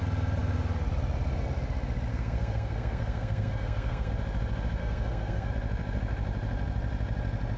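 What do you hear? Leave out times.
2024 Kawasaki Ninja 500's parallel-twin engine running steadily at low road speed.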